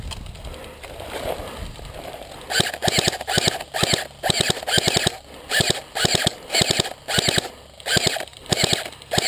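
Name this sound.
airsoft gun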